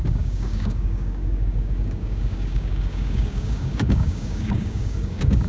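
Typhoon wind and rain heard from inside a car cabin: a steady low rumble with a few scattered sharp taps.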